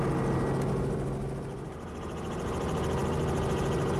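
A small four-seat helicopter's engine and rotor running steadily with a low hum as it lifts off, heard from inside the cabin. The sound dips a little about halfway and comes back up.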